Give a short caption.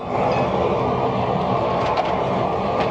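Corded power tool running steadily, with a low hum under the noise.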